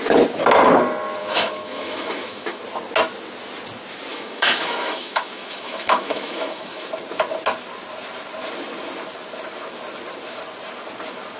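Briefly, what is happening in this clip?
Heavy cast-iron lathe parts being handled and set on the lathe bed: metal clanks, knocks and scrapes as the tailstock is fitted and slid along the ways.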